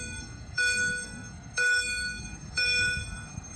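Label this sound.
crossing bell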